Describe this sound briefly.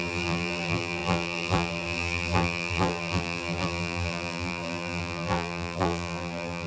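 Odakyu 1000-series electric train rolling slowly past into the station.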